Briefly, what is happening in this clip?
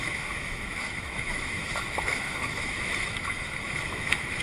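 Steady rush of water along the hulls of a Tornado catamaran sailing at speed, with a few short sharp slaps of spray against the boat.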